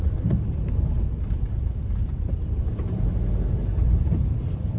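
Steady low road rumble from a car being driven, with faint scattered ticks.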